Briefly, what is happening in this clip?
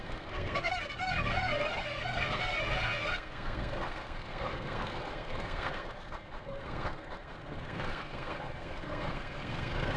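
Heavily loaded motorcycle ridden over a rough, stony mountain road: engine and road noise with frequent rattles and knocks.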